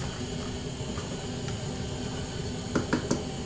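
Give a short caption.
Wooden spoon stirring a chunky meat-and-vegetable stew in an aluminium pot, knocking against the pot.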